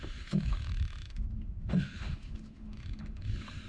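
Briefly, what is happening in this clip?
Water slapping against a wooden outrigger boat's hull with a steady hiss of wind and sea, and a handful of irregular knocks from the boat.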